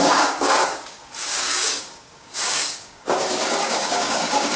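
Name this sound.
paper rubbing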